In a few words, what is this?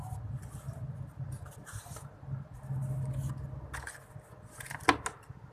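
cat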